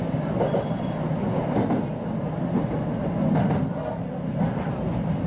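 Electric commuter train heard from inside the carriage while running: a steady running rumble with a few short clicks of the wheels passing over rail joints.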